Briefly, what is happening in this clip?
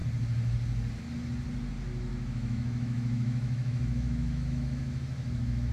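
A steady low engine hum whose pitch drifts a little.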